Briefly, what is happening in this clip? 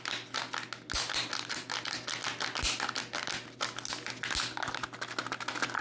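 Foil and plastic of a Kinder Joy egg crinkling and tearing as the sealed lid and plastic capsule are handled and opened, in irregular bursts with sharp clicks between.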